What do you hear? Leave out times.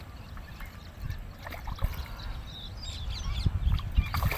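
Birds calling on and off over a steady low rumble.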